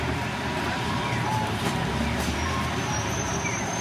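Steady street background noise with a low rumble of traffic.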